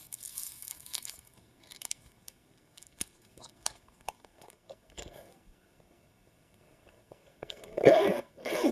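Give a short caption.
Plastic makeup packaging being handled, rubbed and clicked open.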